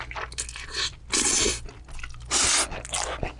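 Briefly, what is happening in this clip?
Close-miked eating: crunchy bites and chewing, in a string of loud bursts between many small wet mouth clicks.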